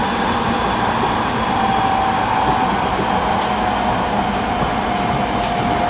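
Interior running noise of a JR East 209 series 3000 electric train, heard in its Mitsubishi GTO-VVVF motor car: a steady rumble with a single whine that slowly falls in pitch from about one and a half seconds in.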